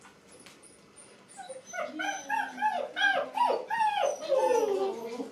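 Puppy whining and yelping: a quick run of about ten short high cries that rise and fall in pitch, starting about one and a half seconds in and stopping shortly before the end.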